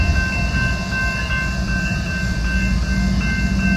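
Distant GE ES44AC diesel locomotives leading an approaching freight train: a steady low engine rumble, with a few thin steady high tones above it.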